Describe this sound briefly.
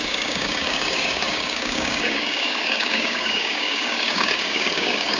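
Electric hand mixer running steadily, its beaters whirring through whipped cream and sweetened condensed milk in a glass bowl.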